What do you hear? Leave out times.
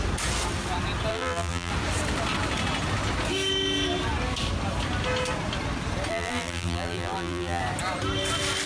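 Vehicle horns honking in busy street traffic.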